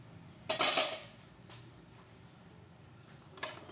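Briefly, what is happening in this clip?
Kitchen clatter of pots, dishes and utensils being handled, with water.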